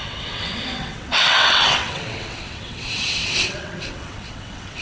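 A woman's sharp, loud breath through the nose, a snort or sniffle, about one and a half seconds in, then a softer breath about three seconds in. She is emotional at the time.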